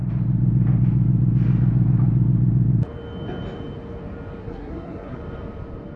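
A loud, deep, steady diesel engine rumble, cut off abruptly about three seconds in. After it comes quieter heavy machinery running with a steady whine over it, from the diesel and hydraulics of a Sennebogen 835E material handler.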